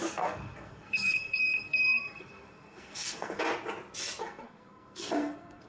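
Plastic balls clacking as an Arduino ball machine drops them one by one down its clear track into a clear jar, with a sharp knock every second or so. About half a second in, the machine's buzzer gives four quick high beeps.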